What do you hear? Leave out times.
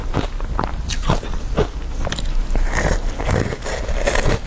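Ice coated in matcha powder being bitten and chewed: a dense run of sharp, irregular crunches as mouthfuls of the ice are broken up between the teeth.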